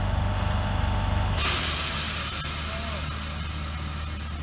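An electric commuter train's pneumatic system letting off air: a sudden loud hiss about one and a half seconds in that slowly fades, over a steady low hum from the trains at the platform.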